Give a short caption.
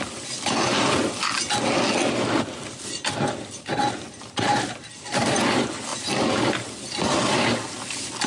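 Metal scoop pouring and stirring a large plastic tub of dry rodent food mix, the hard pellets, grains and seeds rattling and clinking.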